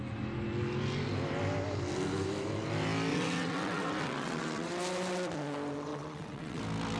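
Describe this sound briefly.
Several race cars running on a circuit, a mix of prototypes and GT cars. Their engine notes overlap, rising in pitch and breaking off again and again as the cars accelerate, shift and pass.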